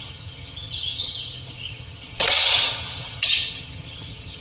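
A .177 Gamo Silent Cat break-barrel air rifle fires once about halfway in: a sharp crack with a short hissing tail. A second sharp crack follows about a second later.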